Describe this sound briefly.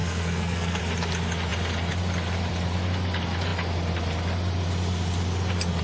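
Mini excavator engine running steadily, a loud low hum.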